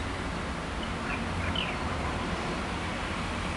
Zhongshan Rd., Miaoli City - train runs through
The train runs through, Next to the tracks, Fireworks sound, Bird call
Zoom H2n MS+XY
Miaoli County, Taiwan, 22 March